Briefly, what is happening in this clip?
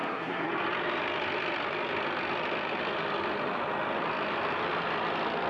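An engine running steadily under a heavy haze of hiss.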